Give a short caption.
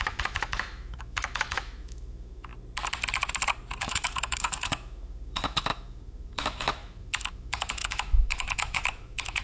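Typing on a computer keyboard: irregular runs of quick key clicks broken by short pauses, with a few heavier thuds among them.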